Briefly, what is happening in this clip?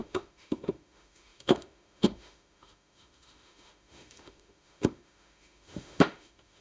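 Steel clutch plates and friction discs clicking and knocking against each other and the splined clutch drum as they are worked into place by hand in a John Deere 310D reverser forward clutch pack. The clicks come at an irregular pace, a dozen or so sharp taps with short pauses between them.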